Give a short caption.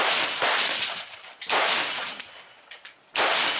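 FN SCAR 17S Heavy rifle in 7.62mm NATO fired semi-automatically.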